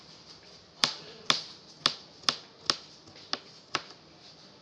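Kitchen knife chopping cucumber on a cutting board: seven sharp knocks of the blade striking the board, about two a second, starting about a second in.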